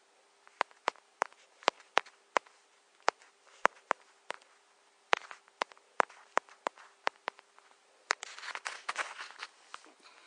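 Irregular sharp taps of typing on a smartphone's touchscreen keyboard, about twenty quick clicks in uneven rhythm, followed near the end by a short burst of noise. A faint steady hum runs underneath.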